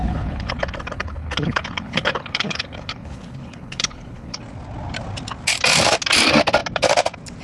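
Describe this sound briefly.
Hand work on an engine: scattered clicks, taps and scrapes of parts and tools being handled over a low rumble.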